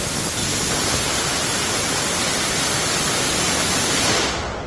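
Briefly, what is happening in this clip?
Demo A2 2 kN ethanol/nitrous-oxide pressure-fed liquid rocket engine firing in a vertical static test.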